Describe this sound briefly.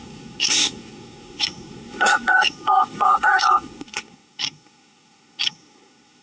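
Paper rustling and tearing.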